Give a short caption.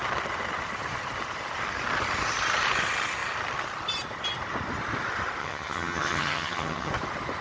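Riding a motorcycle on an open road: the engine runs while wind and road noise rush over the microphone.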